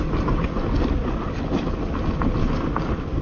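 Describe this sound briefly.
Crossfire HJ250 dirt bike ridden over a loose rocky track: the engine running under a constant irregular clatter and crunch of stones under the tyres.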